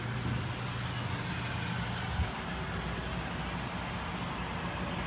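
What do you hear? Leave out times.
Steady low engine hum heard inside a parked bus coach.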